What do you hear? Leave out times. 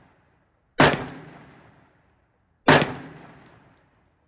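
Unsuppressed LMT MRP external-piston rifle with a 12.5-inch barrel firing 5.56 mm rounds in semi-automatic.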